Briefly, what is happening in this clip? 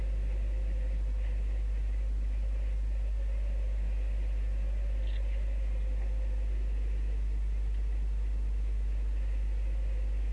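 A boat's engine running steadily, a constant low drone with a hiss of wind and water over it.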